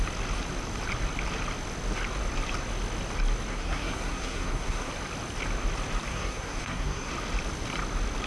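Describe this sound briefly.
Dragon boat crew paddling: paddle blades splashing in the water and water washing past the hull, over a steady low rumble.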